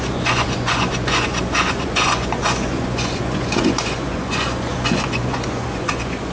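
Light metallic clicks and scraping of a neutral safety switch being threaded by hand into an aluminium transmission case, irregular and thinning out towards the end.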